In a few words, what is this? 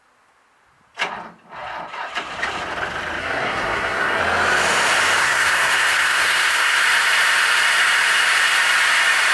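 air compressor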